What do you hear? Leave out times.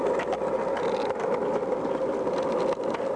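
Freestyle skateboard's wheels rolling and spinning on asphalt in a loud, continuous, steady rumble.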